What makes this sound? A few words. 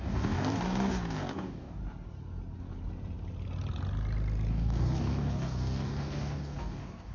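car engine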